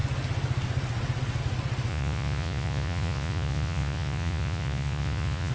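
Typhoon rain falling in a steady, even hiss, with a steady low hum underneath.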